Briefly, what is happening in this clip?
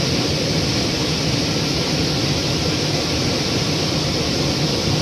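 Steady rush of flash-flood water pouring down a rocky wash.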